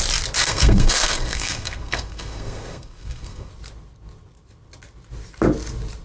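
Foil wrapper of a Panini Donruss basketball card pack being torn open and crinkled, loudest about half a second in, followed by softer sliding of the cards as the stack is handled, with a brief rustle near the end.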